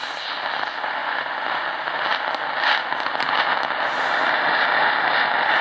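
Tecsun PL-680 radio's speaker hissing and crackling with AM static, scattered clicks through it, as it is tuned across empty medium wave frequencies between stations. The radio does not mute while tuning, so the noise between stations plays through.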